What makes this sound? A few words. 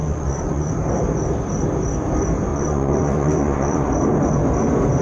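airliner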